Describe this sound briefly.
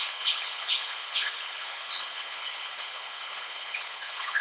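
Insects ringing steadily at a high pitch, with scattered short bird calls over them.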